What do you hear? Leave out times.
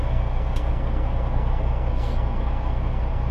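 Straight-piped Caterpillar 3406 inline-six diesel in a Kenworth W900 idling steadily.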